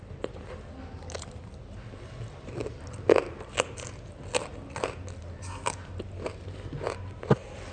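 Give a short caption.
Close-miked eating of herring: irregular crunchy bites and chewing.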